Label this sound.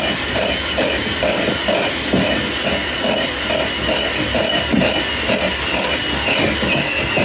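hand mixer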